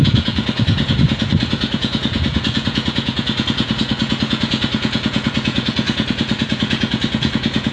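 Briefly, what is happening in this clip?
An engine running steadily, with louder low rumbles several times.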